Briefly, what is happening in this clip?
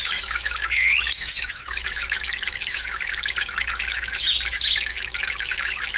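Water from a small three-tier solar cascade fountain trickling from its spouts into the bowls below: a steady high trickle with many small drips and plinks, a few of them louder.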